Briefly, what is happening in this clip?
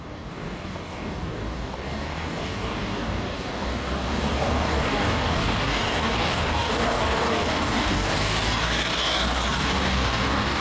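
Road traffic.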